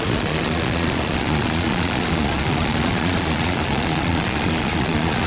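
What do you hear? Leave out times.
Steady rushing of a swollen river in flood, fast muddy floodwater running high after heavy rain.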